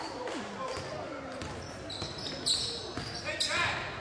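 Live basketball game in a gym: a basketball bouncing on the hardwood floor, with the echoing murmur of spectators' voices and a few high sneaker squeaks late on.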